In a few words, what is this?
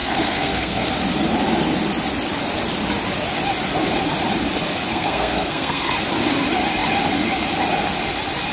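insect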